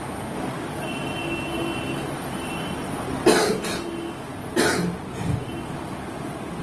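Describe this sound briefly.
Steady background noise of a room.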